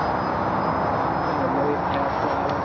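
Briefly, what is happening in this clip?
Electric ducted fan RC jet, a 90 mm Schübeler fan with an inrunner motor on a 12-cell pack, flying: a steady high-pitched fan whine over a rush of air.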